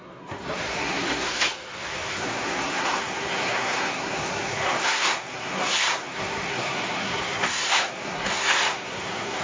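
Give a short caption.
A click.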